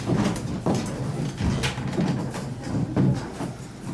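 A wooden door being opened: the handle and latch clicking, with several short knocks and thuds.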